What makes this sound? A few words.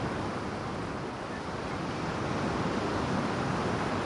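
ocean waves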